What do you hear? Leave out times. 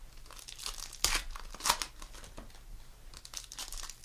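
Foil-wrapped 2017-18 Donruss basketball card packs crinkling and rustling in the hands as they are taken from the box and stacked, in a run of short, sharp crackles.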